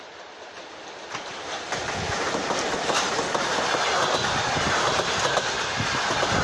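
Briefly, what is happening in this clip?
ChS7 electric locomotive and its passenger coaches passing close at speed: a loud rush of wheels on the rails with rapid clickety-clack as the wheelsets cross the rail joints.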